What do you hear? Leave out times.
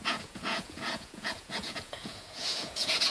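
Pen tip rubbing and scratching on paper in quick back-and-forth strokes while drawing and colouring in thick frame lines.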